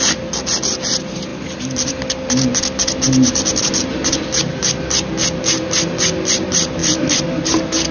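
Flat hand nail file rasping back and forth across an acrylic nail in quick, even strokes, about four a second, as the nail is filed to shape.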